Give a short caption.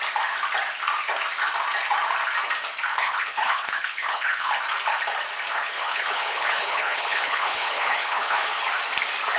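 Potato chunks deep-frying in hot oil: a steady sizzle full of fine crackles.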